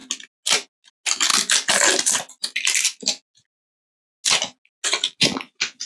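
Foil wrapper of a Pokémon Fusion Strike booster pack being torn open and crinkled in the hands: irregular crackling for about three and a half seconds, then a pause and a few short rustles as the cards are slid out of the pack.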